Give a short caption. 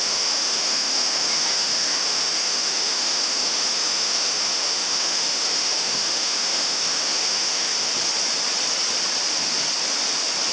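Waterfall running: a steady, even rush of falling and churning water.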